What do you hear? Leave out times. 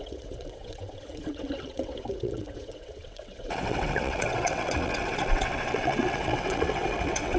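Water heard through a submerged camera: a muffled, gurgling and bubbling rush that changes abruptly several times as the clips change.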